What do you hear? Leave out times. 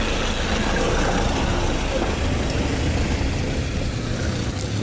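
Steady outdoor street-market background.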